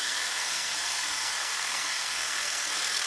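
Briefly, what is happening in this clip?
Electric drill running at steady speed, spinning a small cutting disc mounted on a bolt in its chuck as it cuts through laminated particleboard: an even, high, hissing grind without pauses.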